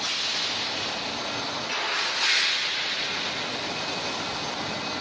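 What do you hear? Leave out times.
Steady industrial noise of an induction bar hardening and tempering line running, with a faint steady high tone.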